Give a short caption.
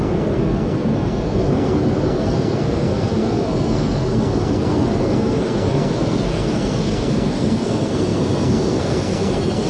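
Coupled E3 and E5 Shinkansen train running past the platform, with the steady rumble of wheels and running gear.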